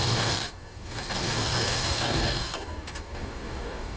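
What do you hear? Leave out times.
Sewing machine stitching a long seam down a doubled fabric strip, running in five spurts with short pauses between them.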